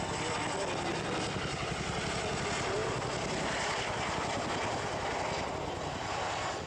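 A Boeing CH-47 Chinook (RAF HC4) tandem-rotor helicopter flying past, loud and steady, its two rotors beating rapidly over the engine noise; it eases off slightly near the end.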